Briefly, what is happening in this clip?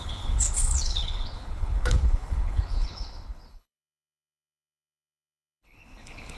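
Outdoor woodland ambience with small birds chirping now and then.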